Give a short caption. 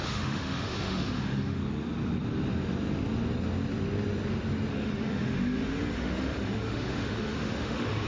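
Urban traffic rumble from passing vehicles.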